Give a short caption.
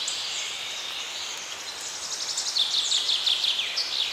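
Small songbirds singing and chirping, several at once, with fast trills that swell and fade, over a steady background hiss.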